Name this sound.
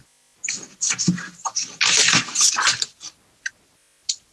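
handling noise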